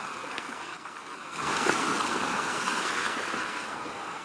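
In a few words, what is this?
ocean waves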